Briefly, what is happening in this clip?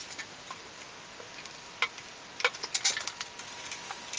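Small metal parts and tools clicking and clinking as a Dayton electric motor is being reassembled by hand.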